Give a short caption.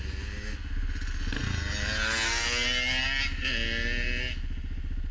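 A quad's engine running steadily on pavement while a two-stroke dirt bike comes alongside and accelerates past.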